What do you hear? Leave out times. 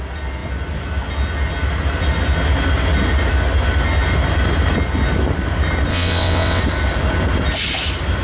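Union Pacific diesel freight train rumbling past at close range with its cars rolling.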